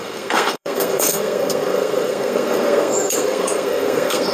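Small metal engine parts and hand tools clinking as they are handled. There are several sharp clinks, the sharpest about three seconds in, over a steady background hum.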